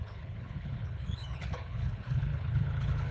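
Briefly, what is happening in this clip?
John Deere 5045D tractor's three-cylinder diesel engine running steadily under load as it pulls a disc plough through weedy ground.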